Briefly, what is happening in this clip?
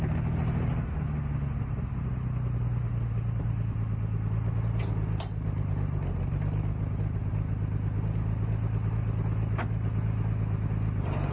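1956 International R200 wrecker's six-cylinder engine, with true dual exhaust, running steadily under the load of a towed truck.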